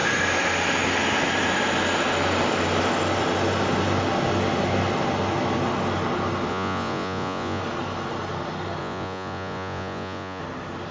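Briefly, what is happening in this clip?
Two coupled SNCB class 41 (AR41) diesel railcars pulling away and passing close, diesel engines running under power over the rumble of wheels on track.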